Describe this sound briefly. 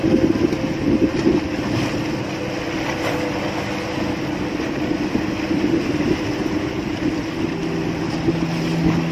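Outrigger fishing boat's engine running steadily at a low idle, with wind on the microphone and a few light knocks.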